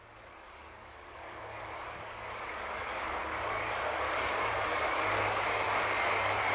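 Two coupled regional multiple-unit trains approaching, their running noise growing steadily louder, with a steady low hum and a thin high whine coming in near the end.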